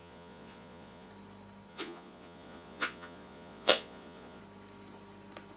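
Sharp clicks and knocks of items being handled and set down on a wooden desk: three about a second apart, the last one loudest, then two faint ticks near the end, over a faint steady hum.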